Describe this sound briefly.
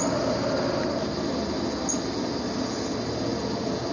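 Steady high-pitched insect trill.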